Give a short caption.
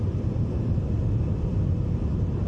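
Jet airliner cabin noise heard from a window seat over the wing as the plane climbs away from the runway: a loud, steady, deep rumble of engines and airflow.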